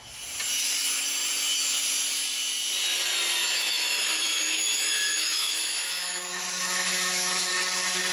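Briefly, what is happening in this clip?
A few sharp knocks.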